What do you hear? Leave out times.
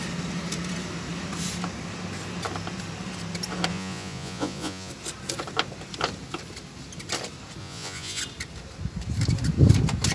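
A road vehicle passing by.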